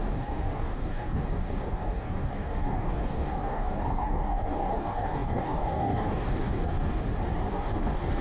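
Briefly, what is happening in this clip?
Steady roar of road traffic.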